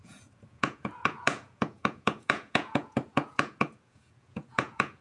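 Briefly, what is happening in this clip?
Kitchen knife chopping shredded coconut coir against a wooden plank.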